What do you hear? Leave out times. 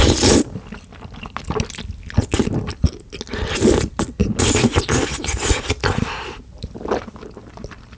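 Close-miked eating of jajangmyeon: wet slurping of sauce-coated noodles and steady chewing, with a few louder slurps along the way.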